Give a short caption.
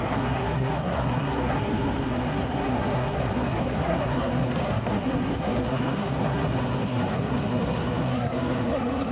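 Large Caterpillar crawler bulldozer's diesel engine running loud and steady under load as its blade pushes a big heap of topsoil, roughly 60 tons.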